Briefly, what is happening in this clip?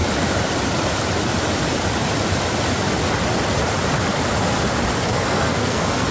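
Rushing river water.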